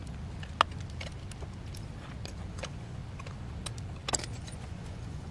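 Light metallic clicks and clinks of a Park Tool PW-5 pedal wrench and a pedal being unscrewed from a BMX crank arm, with a sharp click about half a second in and a louder clatter about three and a half seconds in, over a steady low rumble.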